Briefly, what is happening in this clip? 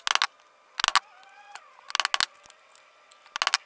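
A hammer tapping a hole punch through gasket sheet onto a steel plate: about ten sharp metallic taps, several in quick pairs.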